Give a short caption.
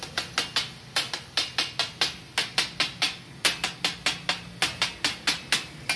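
Two metal spatulas clacking against a large flat iron griddle in the rhythmic 'taka tak' chopping and mixing of brain masala.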